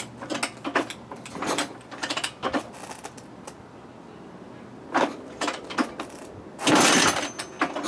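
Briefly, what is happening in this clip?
1985 Honda CR500 single-cylinder two-stroke engine being kick-started.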